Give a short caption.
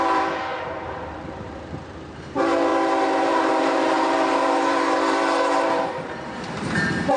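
Multi-note air horn of an approaching freight locomotive sounding a series of long blasts, about five of them with short pauses between.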